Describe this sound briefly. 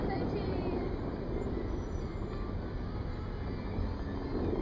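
Steady, loud outdoor city noise, a mix of street traffic and the rushing of large fountain jets.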